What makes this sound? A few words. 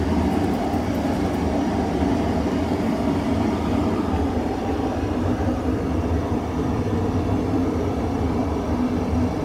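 dishwasher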